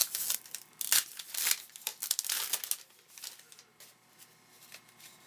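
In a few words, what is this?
card wrapper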